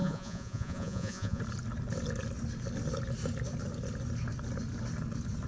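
Dishwasher drain pump running steadily on the drain cycle, a low hum with water rushing through the drain hose and air gap. The water is draining freely and none backs up out of the air gap: the cleared hose is no longer clogged.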